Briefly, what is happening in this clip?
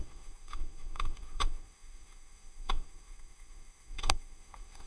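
Ski gear clacking as a skier works slowly through brushy trees in snow: irregular knocks and clicks from skis and ski poles.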